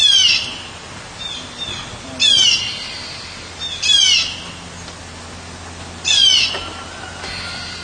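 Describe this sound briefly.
Blue jay calling.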